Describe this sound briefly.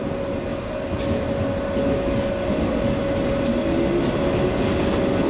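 JR 115 series electric train pulling away from the platform: its resistor-controlled traction motors whine, the pitch climbing as it gathers speed and the sound growing louder as the cars pass close by.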